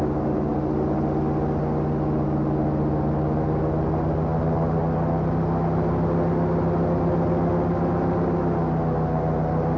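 Airboat's engine and propeller running steadily under way, a loud, even drone that holds one pitch.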